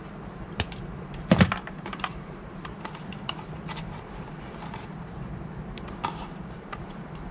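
Scattered small clicks and taps of hands and pliers working wires and a plastic tube fitting on a reverse-osmosis booster pump in a plastic enclosure. A louder cluster of knocks comes about one and a half seconds in, over a faint steady low hum.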